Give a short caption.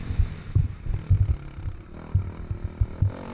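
Kawasaki KX450F's single-cylinder four-stroke engine revving hard and dropping back again and again as the bike is ridden over a motocross track, with frequent low thuds from wind and bumps on the helmet-mounted microphone.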